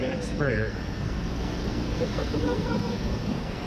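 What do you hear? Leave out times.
Rushing, churning water around a round river-rapids raft, with wind on the microphone, running steadily throughout.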